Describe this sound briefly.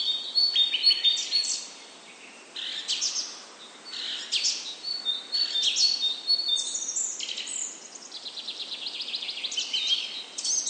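Small birds chirping and singing: one short high phrase after another, with a few fast trills, separated by brief pauses.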